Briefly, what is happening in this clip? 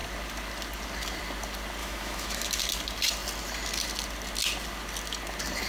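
Raw cabbage leaves being pinched and torn apart by hand: irregular crisp crunches and snaps of the fresh leaves breaking, over a low steady hum.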